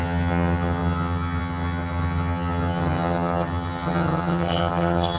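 Yamaha MT-15's 155 cc four-stroke single-cylinder engine running under way, with wind and road rush. The engine note shifts about two-thirds of the way through.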